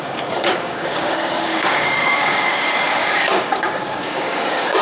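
Assembly-line work noise on a motorcycle being built: a steady hiss with a thin whine over it for a couple of seconds, broken by several sharp clicks and knocks of parts and tools.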